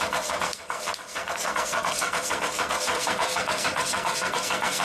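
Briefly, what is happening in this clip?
Mechanical power hammer rapidly pounding a red-hot kanna (Japanese plane) blade held in tongs, an even run of blows over a steady hum.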